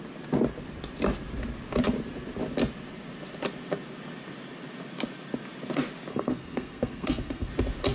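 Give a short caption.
Sharp, scattered clicks and taps of a screwdriver working screws into the plastic case of a Turnigy TGY-i6 RC transmitter, with the case being handled.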